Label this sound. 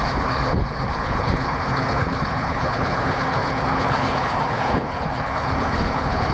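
combine harvester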